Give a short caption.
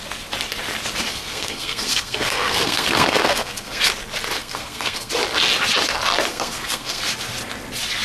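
Thin nitrile glove being stretched and pulled onto a hand.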